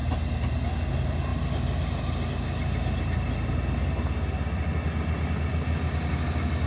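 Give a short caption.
Heavy diesel engines running steadily under load, a crawler bulldozer pushing a loaded dump truck that is stuck in mud: a continuous low, even drone.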